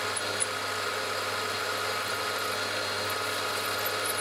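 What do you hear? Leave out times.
Milling machine spindle running with a spot drill cutting into an aluminium block. The cut grows louder and rougher.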